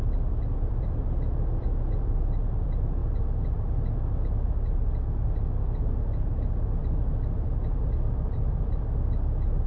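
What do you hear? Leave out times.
Semi-truck's diesel engine and drivetrain rumbling steadily, heard from inside the cab as the truck rolls slowly, with a faint regular ticking over it.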